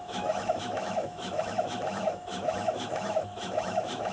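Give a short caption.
Home-built coil winding machine running, turning a motorcycle stator to wind fine copper wire onto its ignition source coil.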